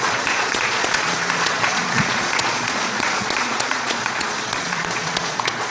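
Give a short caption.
A crowd clapping.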